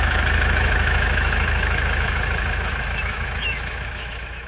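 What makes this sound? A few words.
tractor engine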